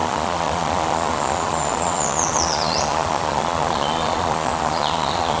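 Steady outdoor background noise, with a small songbird singing faintly: a run of high notes falling in pitch a little over half a second in, then a few short chirps.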